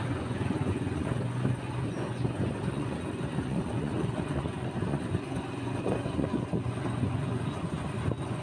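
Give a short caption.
Motorcycle engine running steadily while riding, with wind noise on the microphone.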